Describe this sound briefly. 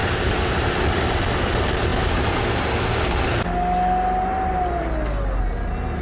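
Box truck heard from inside its cab.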